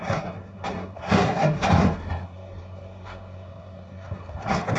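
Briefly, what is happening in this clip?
Tracked hydraulic excavator working in rock: its engine runs with a steady hum under repeated, irregular bursts of clattering and scraping as the bucket moves and breaks up boulders.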